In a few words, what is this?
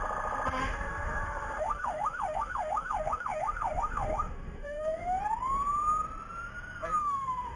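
siren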